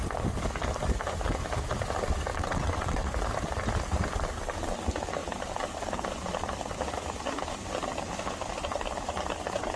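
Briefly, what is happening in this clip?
Wind rushing and buffeting over the microphone of a car moving at speed, steady and loud, with a low rumble underneath.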